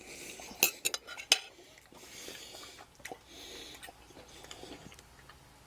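A metal fork clinking and scraping against a dinner plate as food is cut and picked up, with a few sharp clinks close together about half a second in.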